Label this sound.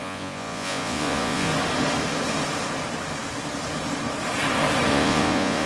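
rumble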